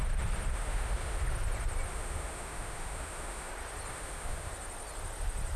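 Open-country ambience: wind buffeting the microphone as a low rumble, strongest at the start, under a steady, rapidly pulsing high-pitched trill of insects in the grass.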